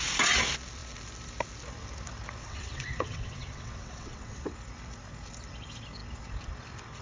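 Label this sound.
griddle sizzle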